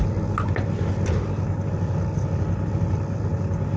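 Three small clicks within the first second and a half, over a quiet, steady low background hum.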